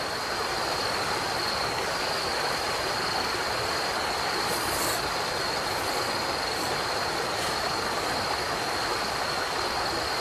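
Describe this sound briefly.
Canister gas stove burner running with a steady rushing hiss.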